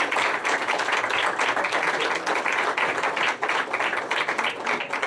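Audience applauding: many hands clapping densely, thinning out and fading near the end.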